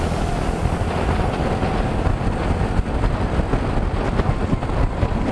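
Motorcycle on the move at road speed: steady wind buffeting on the microphone over the rumble of the engine and tyres.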